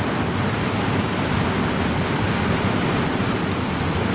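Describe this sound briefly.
A fast mountain creek rushing and splashing over boulders in a steady, loud roar of white water.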